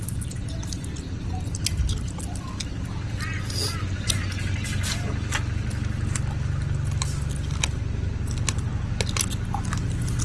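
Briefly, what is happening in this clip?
Several people chewing and gnawing grilled chicken legs close to the microphone, with scattered sharp clicks and crunches, over a steady low hum.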